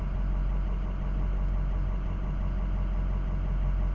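Pickup truck engine idling, a steady low hum heard from inside the cab.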